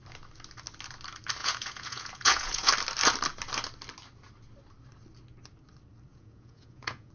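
Foil trading-card pack wrapper being torn open and crinkled, the crackling loudest around two and a half to three and a half seconds in. Afterwards, quieter rustles and clicks of the cards and wrapper being handled.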